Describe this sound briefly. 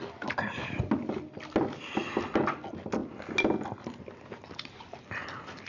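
Close-miked chewing and mouth sounds of people eating, with many short clicks and clinks of forks on ceramic plates.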